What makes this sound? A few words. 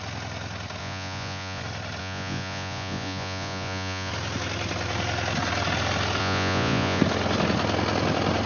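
motorcycle engine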